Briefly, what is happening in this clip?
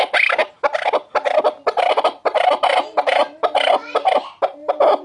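Chukar partridge calling.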